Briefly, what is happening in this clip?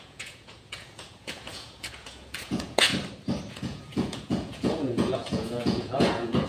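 A vehicle tyre and wheel being scrubbed by hand: a quick, irregular run of short scraping strokes throughout.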